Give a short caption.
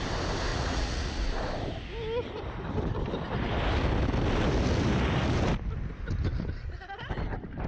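Wind rushing over the on-board microphone of a SlingShot reverse-bungee ride as it launches and flies, with riders screaming and laughing.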